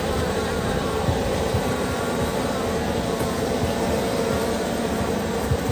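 Western honeybees buzzing in a steady, even drone.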